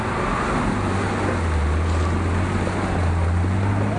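Engine of a 4x4 off-road vehicle running at steady revs, a deep, even drone.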